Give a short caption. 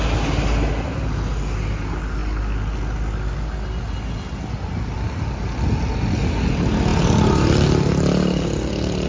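Road traffic: motor vehicles running and passing.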